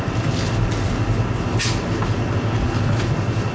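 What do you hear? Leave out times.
Steady low electrical hum.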